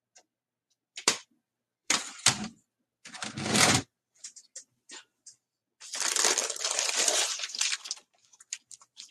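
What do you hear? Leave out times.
Paper rustling and crackling as the pages of a handmade journal are handled and turned, in short, irregular bursts with brief silent gaps.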